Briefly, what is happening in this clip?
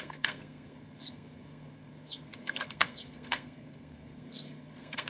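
Shiba Inu chewing a senbei rice cracker: irregular sharp crunches and mouth smacks in quick clusters, over a steady low hum.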